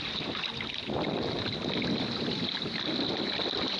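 Wind buffeting the microphone over water rushing and slapping along the hull of a Hobie Tandem Island sailing kayak under way, with scattered small splashes.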